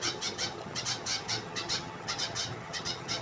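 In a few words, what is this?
zebra finch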